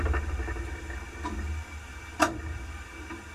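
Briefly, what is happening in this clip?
Cab of the Peckett & Sons steam locomotive Ashington No.5.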